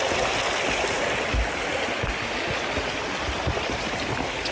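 Shallow rocky stream running over stones: a steady rushing hiss of water. A few soft low thumps come through it.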